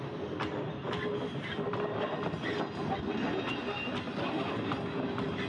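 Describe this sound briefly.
Tulloch DRC-class diesel railcar passing close by, its diesel engine running with a steady hum. Its wheels click over the rail joints.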